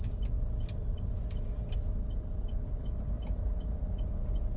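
Car running and moving slowly, heard from inside the cabin as a steady low engine and road rumble with a faint constant hum. A light regular ticking, about two or three ticks a second, runs through the second half.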